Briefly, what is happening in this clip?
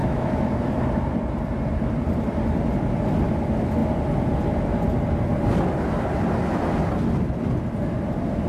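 Class 317 electric multiple unit running at speed, heard from inside the passenger saloon.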